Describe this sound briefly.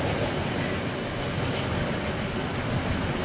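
KiwiRail train rolling past on the track: a steady rumble of wagons on the rails, with a few brief high squeals from the wheels.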